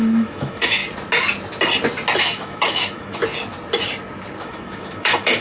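Metal spoon and fork clinking and scraping against a plate while eating: irregular sharp clicks, about one or two a second, with two close together near the end.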